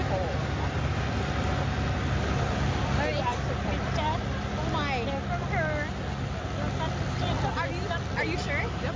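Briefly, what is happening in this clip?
Farmall tractor's engine running steadily under load, pulling a weight-transfer sled at a slow, even pace, with people's voices talking over it.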